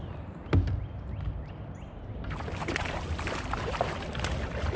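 Water splashing and knocking about a kayak, starting about halfway through, after a single sharp knock on the hull about a second in; a few bird chirps come before the splashing.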